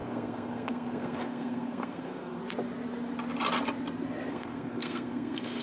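A steady high chorus of insects, crickets among them, over a faint low hum. It is broken by a single click and by short metallic jingles of loose deck screws clinking in a hand, about three and a half seconds in and again near the end.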